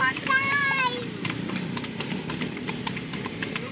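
A horse's hooves striking a paved road in a steady clip-clop as it pulls a kalesa, a Philippine horse-drawn carriage, at a walk or trot.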